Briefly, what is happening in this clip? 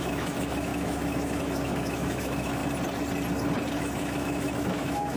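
Engine of a Billard T75 narrow-gauge locotracteur running steadily, heard from inside its cab as it moves along the track.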